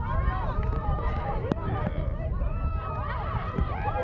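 Several high-pitched voices shouting and calling over one another, with no clear words, over a steady low wind rumble on the microphone.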